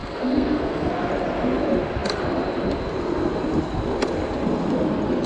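Riding noise from a Zero 10x electric scooter on city streets: a steady low rumble of wind and tyres on the road, with a few sharp clicks or rattles.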